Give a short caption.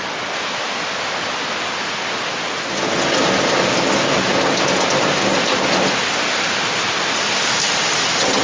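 Water running from a tap and splashing onto dishes in a sink, in two spells with a short pause between, with small clinks of the dishes being handled, over a steady background rush.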